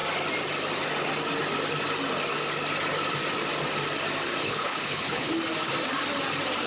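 Steady whooshing air noise with a low hum underneath, holding level throughout.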